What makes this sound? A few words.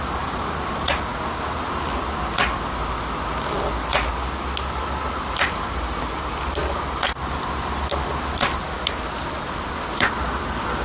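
diamond painting pen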